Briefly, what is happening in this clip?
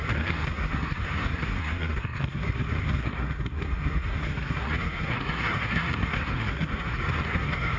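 Steady rush of freefall wind buffeting a body-mounted camera's microphone during a skydive.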